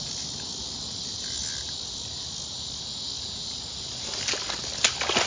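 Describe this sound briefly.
Steady high buzz of insects.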